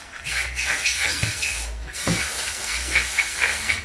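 Air hissing out of a punctured motorcycle tyre around a plug-insertion tool pushed into the hole, the string plug not yet set. The hiss breaks off briefly a couple of times and dies away near the end.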